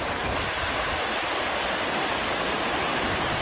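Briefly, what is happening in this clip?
Steady rushing of a tall waterfall falling down a rock cliff: an even, unbroken roar of white water.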